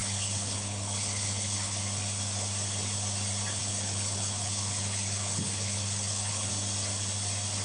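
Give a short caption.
A steady, unchanging low hum from a running motor or appliance, with a couple of faint clicks.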